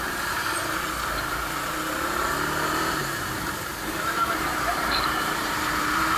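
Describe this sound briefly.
Bajaj Pulsar motorcycle engine running at low road speed, its note easing and picking up again, under steady wind and road noise on a handlebar-mounted action camera.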